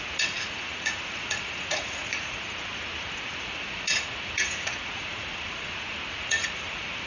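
Metal spoon clinking against the rims of a frying pan and an enamel pot as fried beetroot and vegetables in oil are spooned across: sharp clicks, five in the first couple of seconds, then two about four seconds in and two near the end. Underneath, a steady faint sizzle of hot oil.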